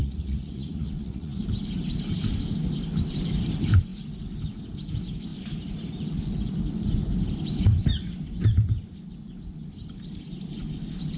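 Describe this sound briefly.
Small birds chirping and twittering at a balcony feeder, with a few sharp clicks from beaks and feet on the steel feeding tray, over a steady low hum of city background.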